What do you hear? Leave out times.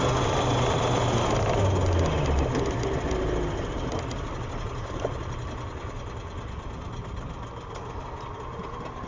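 Small petrol engine of a golf cart running steadily as the cart drives along.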